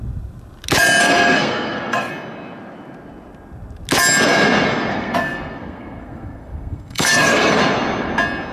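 Three shots from a Smith & Wesson 629 5-inch .44 Magnum revolver, about three seconds apart, each with a long ringing tail and a fainter echo about a second later.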